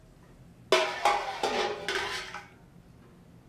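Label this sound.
water pouring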